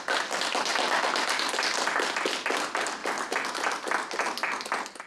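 Audience applauding, dense and steady, easing a little before cutting off abruptly near the end.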